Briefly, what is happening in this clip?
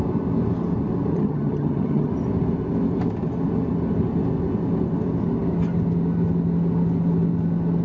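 Cabin noise of a Boeing 737-800 taxiing, its CFM56 engines at idle: a steady hum with a held low tone.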